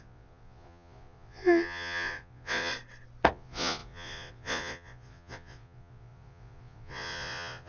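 A person's heavy, ragged breathing: a series of sharp breaths and gasps, one voiced about one and a half seconds in. A low steady hum runs underneath.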